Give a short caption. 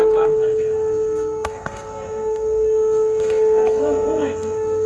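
Outdoor warning siren sounding one steady tone.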